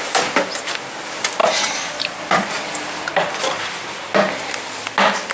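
Footsteps on a wooden floor, about one step a second, with some lighter knocks between them.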